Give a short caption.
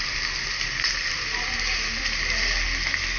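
Freshly added sliced onions frying in hot oil, a steady sizzle, with a couple of faint clicks.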